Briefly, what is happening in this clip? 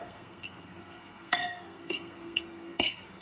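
Metal fork clinking against the side of a bowl while mixing mashed tofu with grated carrot and chopped greens.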